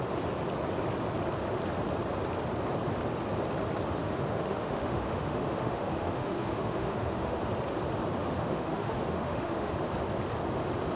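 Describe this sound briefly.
Creek water tumbling over a small rocky cascade into a shallow pool: a steady rushing splash that does not change.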